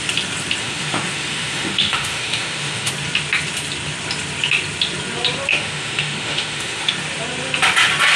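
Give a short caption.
Chicken pieces cooking in an aluminium pot on a gas stove, sizzling with scattered sharp pops and crackles.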